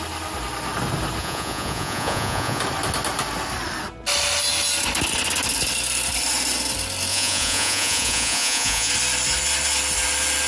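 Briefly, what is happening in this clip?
Corded angle grinder cutting through a corrugated metal roofing panel.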